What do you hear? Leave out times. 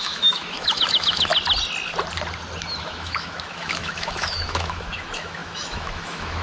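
Several songbirds singing and calling, with short chirps and trills, over the faint trickle of a shallow creek and low rumbling on the microphone.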